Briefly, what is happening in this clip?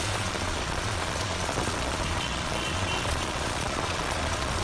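Heavy rain hissing on a wet city street with traffic, under a steady low engine hum at idle.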